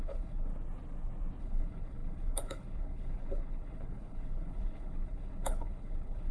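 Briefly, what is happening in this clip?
Small plastic clicks of a breadboard DIP switch's toggles being flipped with a pick and of a pushbutton being pressed to step to the next address.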